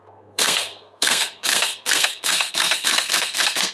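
A CMMG Mk57 Banshee 5.7x28 AR pistol with a Reaper suppressor firing subsonic 55-grain rounds semi-automatically: about ten short, sharp shots in quick succession, the pace quickening toward the end. The delayed radial blowback action cycles fully on each shot.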